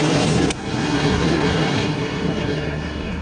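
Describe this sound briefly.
Embraer EMB-120 Brasilia twin-turboprop climbing out after takeoff and passing overhead.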